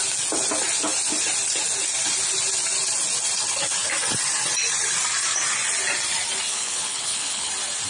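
Onion, garlic and ginger paste sizzling steadily as it fries in mustard oil in a pan, with a metal spatula stirring it and a few short scrapes and taps against the pan.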